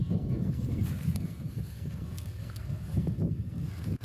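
Wind buffeting the microphone outdoors: a low, uneven rumble that rises and falls.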